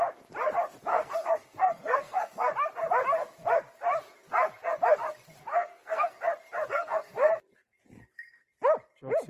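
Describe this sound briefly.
A pack of hounds barking rapidly and without a break, several dogs at once, baying at a wild boar they have brought to bay.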